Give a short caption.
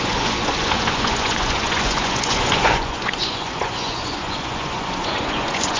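Large wok of noodle soup simmering.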